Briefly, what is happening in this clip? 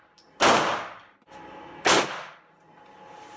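Large-calibre handgun shots on a covered pistol range.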